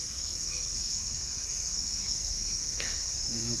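Insects droning in one steady, unbroken, high-pitched chorus.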